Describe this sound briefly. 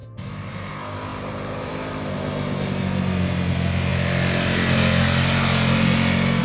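Harley-Davidson Pan America 1250's Revolution Max V-twin engine running as the bike rides through a bend.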